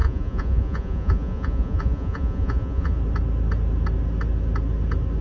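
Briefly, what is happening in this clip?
Inside a truck cab: steady deep engine rumble with a rapid, even ticking.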